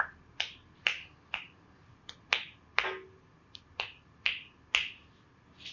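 Massage therapist's hands, pressed palm to palm, striking the head in a clapping massage technique, making about a dozen sharp claps at roughly two a second.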